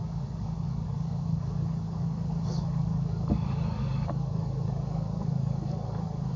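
A steady low hum of a running motor, with a single faint click about three seconds in.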